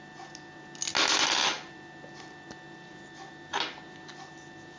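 Small hard plastic toy pieces clattering against each other as they are handled: a loud rattle of clicks about a second in, and a shorter, fainter clatter near four seconds.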